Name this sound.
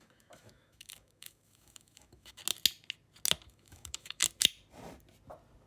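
speaker cone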